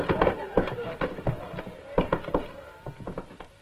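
A run of irregular knocks and thuds, fading toward the end, with brief bits of voice among them.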